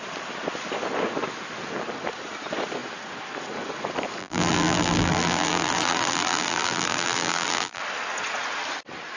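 Wind blowing on the microphone, broken by hard cuts. The loudest part, from about four and a half to eight seconds in, is a fire engine driving past with its engine running. Wind noise and scattered light clicks follow.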